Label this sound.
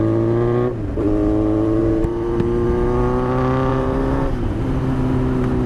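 motorcycle engine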